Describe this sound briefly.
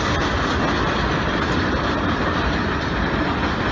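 CSX double-stack intermodal freight train rolling away on the rails, its cars rumbling with faint wheel clicks, fading steadily as it recedes.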